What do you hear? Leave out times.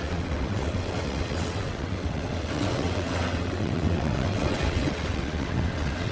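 CN double-stack intermodal freight cars rolling past at track speed: a steady, heavy rumble with occasional sharper knocks from the wheels.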